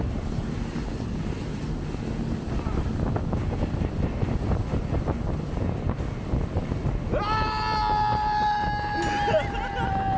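Speedboat running at speed over open water, with a steady rumble of engine and hull and wind buffeting the microphone. About seven seconds in, a man lets out one long held shout that lasts to the end.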